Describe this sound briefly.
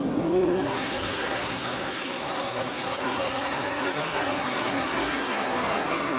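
A Hellcat's supercharged V8 and a Ford Explorer ST's twin-turbo V6 accelerating hard side by side in a drag race.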